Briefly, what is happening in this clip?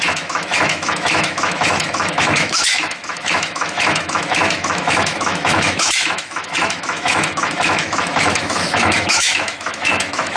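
Hot bulb stationary oil engine (Triumph/Invincible type) running: a steady, rapid mechanical clatter and knocking.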